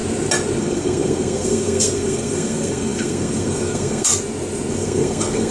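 A few sharp clinks of kitchenware, the loudest about four seconds in, over a steady low hum.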